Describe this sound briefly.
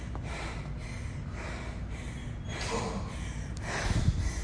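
A person breathing hard and fast, panting from exertion.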